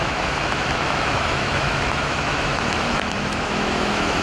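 Steady hiss of a heavy rain shower mixed with the low rumble of slow traffic on a wet highway, with a few sharp raindrop ticks about two to three seconds in.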